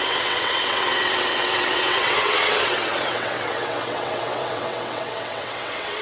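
Festool Kapex miter saw running and cutting crown molding, with a dust-extraction vacuum running alongside. The saw's whine slides down about two and a half seconds in as the blade winds down, while the vacuum's steady rush carries on.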